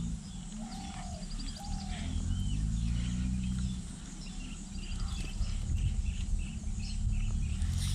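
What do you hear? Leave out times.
Birds chirping.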